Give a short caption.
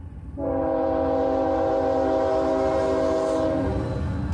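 Freight diesel locomotive's multi-chime air horn blowing for a grade crossing.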